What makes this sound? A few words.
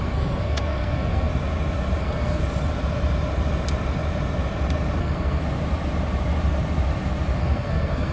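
vehicle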